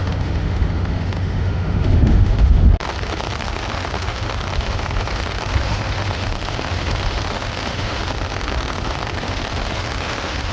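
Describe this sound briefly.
Steady rain falling, a dense even hiss, with irregular low rumbles of wind buffeting the microphone.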